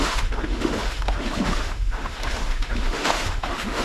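Water sloshing and splashing as a person wades through shallow water towing a kayak, a string of small, irregular splashes over a steady low rumble.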